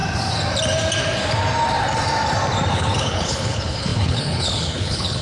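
Basketball game sound: a ball bouncing on the court under background voices of players and spectators, with a few short high squeaks.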